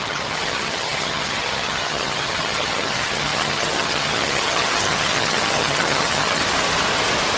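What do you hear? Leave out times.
Steady heavy rain.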